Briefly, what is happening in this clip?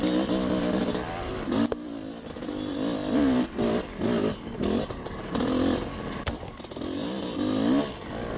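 Dirt bike engine under way on a rough trail, the revs rising and falling with constant throttle changes.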